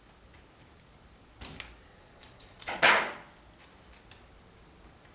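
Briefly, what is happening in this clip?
A few clicks and clunks of hand tools and parts being handled against the wooden layout panel.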